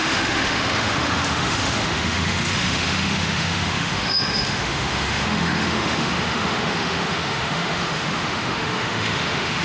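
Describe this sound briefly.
Steady road traffic noise from passing cars and motorbikes.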